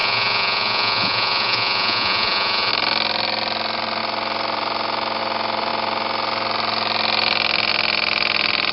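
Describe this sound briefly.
Homebuilt double-acting oscillating steam engine running under steam, with a steady hiss of steam and the chuff of its running.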